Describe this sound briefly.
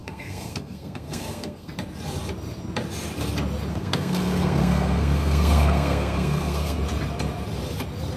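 A fine 1500-grit sharpening stone on a guided fixed-angle sharpener rod, stroked repeatedly along a folding knife's steel edge: a rasping rub of stone on steel.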